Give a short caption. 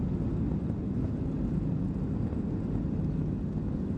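Cabin noise of a Boeing 737-700 on its takeoff roll, heard from a seat over the wing: a steady, loud, deep rumble from the CFM56-7B engines and the aircraft rolling down the runway.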